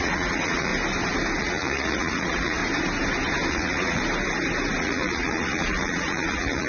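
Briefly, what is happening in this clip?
Steady rushing hiss of a fire hose spraying water onto a burning speedboat to put the fire out.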